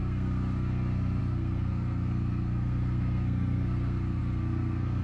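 ATV engine running at a steady pitch under throttle, the revs dropping off right at the end.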